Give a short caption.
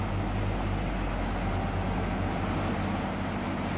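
Heavy diesel machinery running at a soil dump site: first a dump truck's engine at moderate level while its bed tips soil out.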